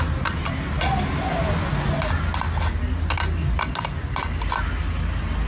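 Australian magpie's beak pecking and tapping at an upturned clear plastic bowl: about a dozen sharp, irregular clicks that stop a little over halfway through.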